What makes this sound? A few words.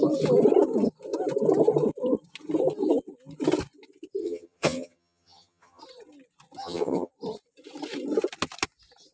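pigeon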